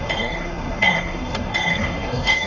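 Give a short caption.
Diesel switcher locomotive rolling slowly past close by.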